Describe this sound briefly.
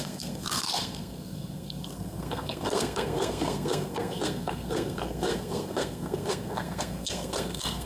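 Close-up eating sounds: fingers mashing and mixing rice with chicken curry on a steel plate, with mouth chewing.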